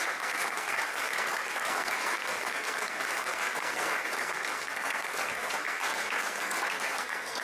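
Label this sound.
applause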